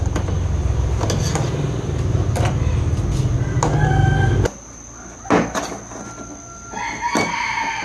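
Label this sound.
rooster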